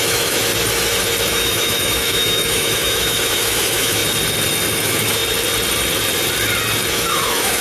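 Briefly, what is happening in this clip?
Electric hand mixer running steadily, its beaters whipping powdered whipped-cream mix with cold milk in a glass bowl so that it thickens. A steady motor whine.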